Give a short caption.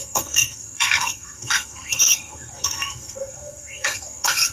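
Eating sounds: wet chewing and lip smacks mixed with forks clicking and scraping on plates, in an irregular string of short sharp clicks.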